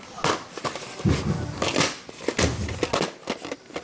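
A few sharp clicks and knocks, the loudest near the end, with stretches of low muffled rustling between them: handling noise close to the microphone.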